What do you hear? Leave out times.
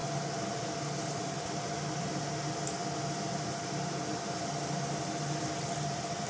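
Raw banana slices being dipped and turned by hand in thick bajji batter, a soft wet squishing, over a steady mechanical hum with a constant thin whine.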